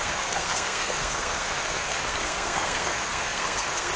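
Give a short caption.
Rain falling steadily, an even hiss.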